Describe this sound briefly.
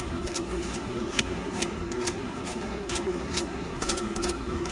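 Bearded dragon chewing a crunchy collard green leaf: faint, sharp, irregular crunches.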